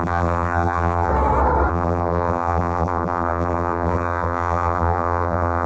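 A large flock of white laying hens clucking and calling all at once, a dense, steady chatter of overlapping voices.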